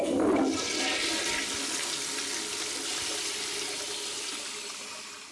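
Toilet flushing: a loud gush of water in the first second or so, then a steady rush of draining water that slowly fades and stops near the end.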